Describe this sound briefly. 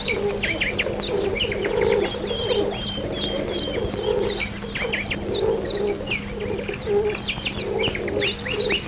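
Bird ambience: rapid, repeated chirping of small birds over a low, repeating cooing like doves, with a steady low hum beneath.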